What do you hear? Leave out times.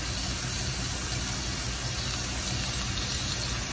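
Pork chops sizzling steadily on a hot stovetop griddle.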